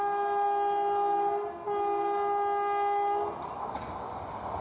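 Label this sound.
passenger train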